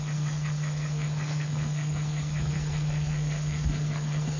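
Rio Grande wild turkey calling: a fast run of short, evenly spaced notes, about seven a second, that stops a little after halfway through.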